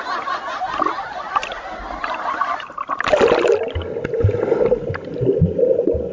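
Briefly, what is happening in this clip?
Sea water splashing and sloshing around a waterproof action camera at the surface.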